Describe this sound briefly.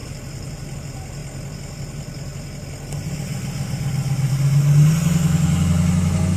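Road vehicle engine running at low revs.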